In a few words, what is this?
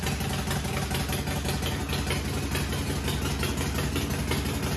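motorcycle engine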